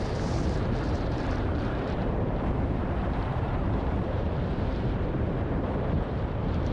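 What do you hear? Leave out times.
Steady wind rush buffeting the microphone of a skier moving downhill.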